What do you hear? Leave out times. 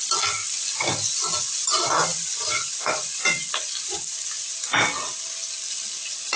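Chopped vegetables being stir-fried in a metal kadai: a steady sizzle of hot oil under a metal spatula scraping and clattering against the pan in irregular strokes.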